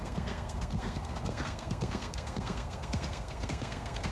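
Hoofbeats of a dapple-grey horse cantering on a sand arena: a steady run of dull thuds, several a second.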